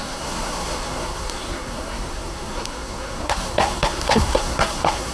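Honey bees buzzing steadily as they are shaken out of a wooden package box into a hive. Just past halfway comes a quick run of about eight sharp wooden knocks as the package is jarred to dislodge the bees still clinging to it.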